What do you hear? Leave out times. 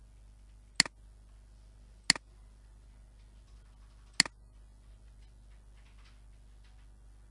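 Computer mouse button clicking.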